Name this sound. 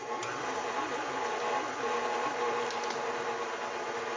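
stand mixer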